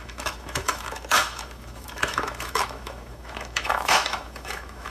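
Scissors snipping the plastic ties that hold a doll in its packaging, among light clicks and plastic rustling. Two sharp snips stand out, about a second in and about four seconds in.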